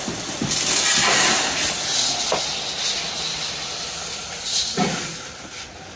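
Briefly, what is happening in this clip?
Granular fertilizer pouring out of a woven plastic sack into an aluminium basin: a rushing hiss with the sack's plastic rustling.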